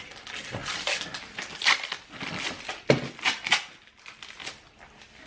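Clear plastic packaging crinkling and rustling as parts of a new cordless stick vacuum are unwrapped, with several sharp crackles about one and a half to three and a half seconds in.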